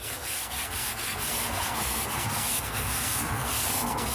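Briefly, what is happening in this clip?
Hands rubbing and pressing freshly glued carpet lining onto a van's inner panel.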